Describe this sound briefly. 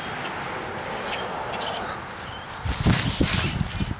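A flock of blackbirds calling with scattered short high chirps, over the rising and fading hiss of passing traffic.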